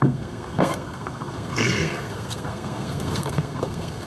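A few light knocks and clicks, with a short scraping rustle about two seconds in, as a new spin-on oil filter is handled and pushed up into place, over a steady background rush.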